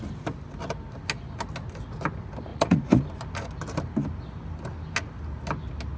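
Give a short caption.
Ratchet wrench clicking in short, irregular bursts while loosening a 10 mm mounting bolt of a car's voltage regulator, with occasional sharper knocks of the tool against metal.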